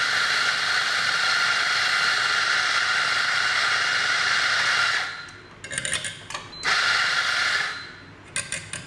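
Electric coffee grinder grinding an 18 g espresso dose into a portafilter: a steady whirring for about six seconds, then two brief bursts. A few light taps follow near the end.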